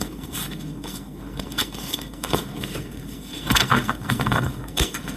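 Halloween Tarot cards being handled and shuffled: soft scattered rustles and card slides, a brief flurry about four seconds in, and one sharp card click near the end.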